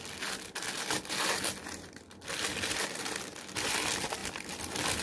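Black wrapping crinkling and rustling as it is pulled open by hand, in irregular rustles with a brief lull about two seconds in.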